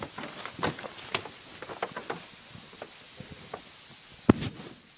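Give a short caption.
Scattered knocks and shuffles of people moving about on a stage.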